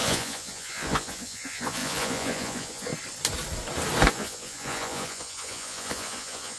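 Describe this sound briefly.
Dry palm-leaf thatch rustling and crackling as it is handled and laid on a roof, with a few sharper cracks and knocks.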